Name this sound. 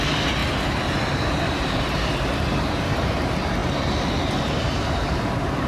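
cargo ship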